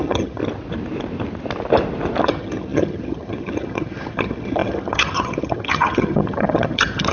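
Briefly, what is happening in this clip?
Close-miked eating of cheese pizza topped with fries: biting and chewing, with frequent crisp crunches of the baked crust coming irregularly all the way through.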